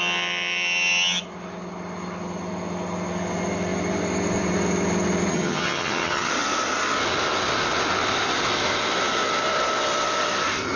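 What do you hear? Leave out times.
Surface planer of a Hammer A3 planer-thicknesser running as end-grain boards are passed over its cutter block, the machine noise changing abruptly several times.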